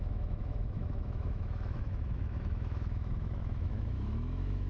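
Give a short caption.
BMW R1200 GSA boxer-twin motorcycle engine running under way, its pitch rising and falling with throttle and gear changes, over steady wind and road noise.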